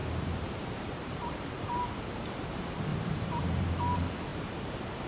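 An Oriental scops owl calling faintly: a short note followed by a longer one, the phrase repeated about every two seconds.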